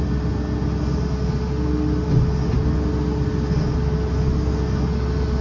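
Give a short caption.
Mini excavator's diesel engine running steadily under load, heard from the operator's seat, with a whine that comes and goes as the hydraulics work the bucket.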